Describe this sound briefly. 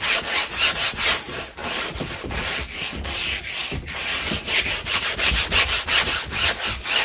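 Stiff flat bristle brush scrubbing oil paint onto a canvas in quick back-and-forth strokes, a dry rubbing sound.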